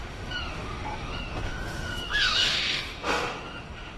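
A flock of birds calling: many short chirping calls overlapping, with a denser, louder flurry of calls about two and a half seconds in, over a low steady background noise.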